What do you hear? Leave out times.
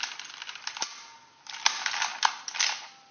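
Precisa 102-1 mechanical adding machine with its case off, its hand crank pulled again and again: each pull is a burst of clattering and clicking from the printing heads rising and the hammers striking them from behind.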